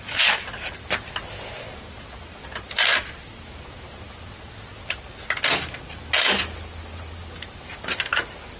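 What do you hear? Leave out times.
Shotgun being handled: a few sharp metallic clacks.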